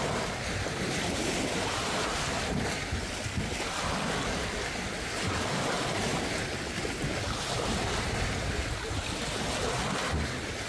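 Small waves breaking and washing up a sandy beach, the surf rising and falling in surges every couple of seconds, with occasional low gusts of wind on the microphone.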